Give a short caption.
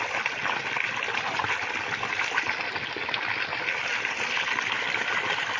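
Small cascade of water pouring into a shallow pool, splashing and frothing up bubbles in a steady, unbroken rush.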